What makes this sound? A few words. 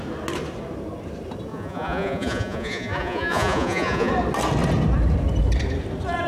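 badminton racket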